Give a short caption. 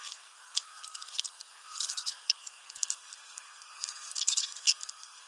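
Small birds, a great tit among them, pecking seed on a window-ledge feeder.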